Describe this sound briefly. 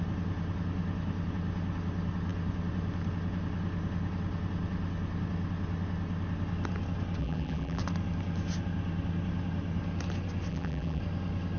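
Mercedes-Benz Citaro C2 LE Ü city bus standing and idling: its OM 936 six-cylinder turbocharged diesel engine runs steadily at idle.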